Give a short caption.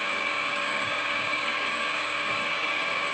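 Drill press running steadily, its motor and drive giving a constant whine made of several steady tones, with a lower hum that fades in and out.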